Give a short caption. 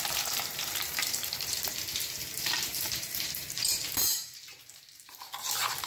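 Besan-battered egg halves deep-frying in hot oil.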